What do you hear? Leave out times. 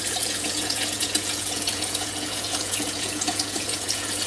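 Aquarium water trickling and splashing steadily, as from a filter's return flow, over a low steady hum.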